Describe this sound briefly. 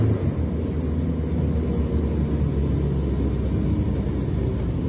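Mercedes-Benz OM 906 LA inline-six diesel of a Mercedes-Benz O500U city bus, heard from inside the bus, running steadily. Its note rises and falls several times as the engine speeds up and settles.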